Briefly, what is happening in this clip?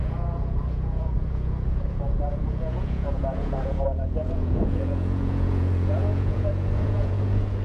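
Small motorcycle engine running steadily while being ridden along a road.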